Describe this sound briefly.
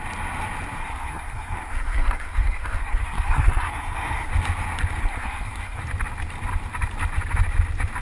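Mountain bike riding on a dirt track: low wind rumble on the microphone and tyre noise.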